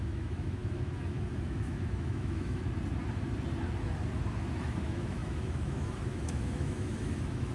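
Steady low rumble of outdoor street background noise, with faint voices underneath.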